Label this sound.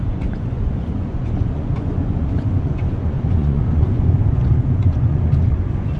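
traffic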